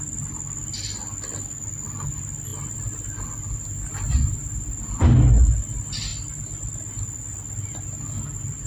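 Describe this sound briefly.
A steady high-pitched whine, like insects chirring, over a low hum.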